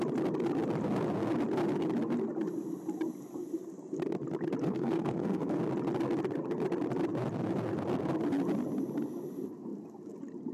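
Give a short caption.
Scuba diver breathing through a regulator underwater.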